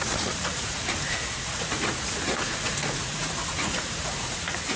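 Steady hiss of heavy rain falling, with scattered sharp clicks and taps through it.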